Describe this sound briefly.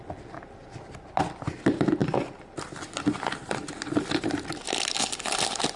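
Crinkly plastic wrapping of a surprise-toy package being handled and torn open.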